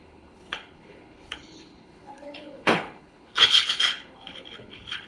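Kitchen knife cutting through a baked loaf cake: the crust rasps under the blade, with a few sharp clicks and a louder burst of scraping a little after three and a half seconds as the blade reaches the slate serving board.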